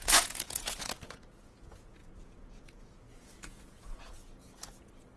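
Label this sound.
packaging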